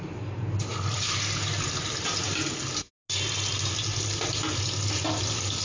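Hilsa fish steaks sizzling in hot oil in a wok, the sizzle starting about half a second in as the pieces go into the oil, with a few sharp pops. The sound drops out completely for a moment about two and a half seconds in.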